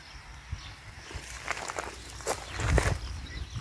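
Footsteps of a person walking over dry grass and loose dug soil: a few irregular steps, the loudest about three seconds in.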